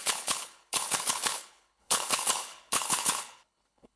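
VFC KAC SR-25 gas blowback airsoft rifle firing in four quick strings of about four shots each, every shot a sharp crack with the bolt cycling. The firing stops a little over three and a half seconds in. Really loud.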